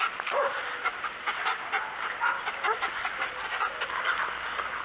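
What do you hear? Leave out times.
Beauceron dog panting in quick, even breaths.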